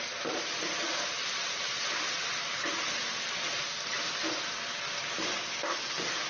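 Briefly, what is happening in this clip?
Fish balls and bamboo shoots sizzling as they are stir-fried in a wok.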